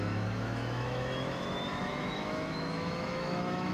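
Turbocharged 1.6-litre three-cylinder engine of a modified Toyota GR Yaris pulling hard under full acceleration, heard from inside the cabin, its note climbing steadily in pitch as the revs rise.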